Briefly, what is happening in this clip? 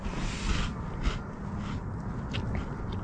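A person chewing crunchy cookies close to the microphone, an uneven run of small crunches.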